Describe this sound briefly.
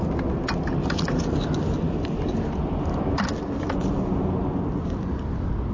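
Scattered light clicks and clinks of scrap metal on a magnet-fishing magnet being handled.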